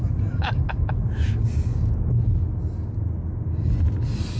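Steady low road and engine rumble inside a car's cabin at highway speed. A few short clicks come about half a second in, and a brief hiss about four seconds in.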